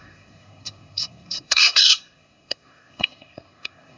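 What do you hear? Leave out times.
Indian ringneck parakeet calling: a few short chirps.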